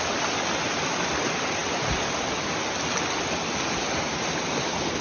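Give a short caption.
Shallow rocky creek rushing and splashing over stones in small cascades, a steady wash of water noise.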